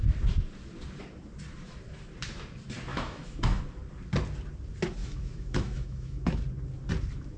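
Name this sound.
footsteps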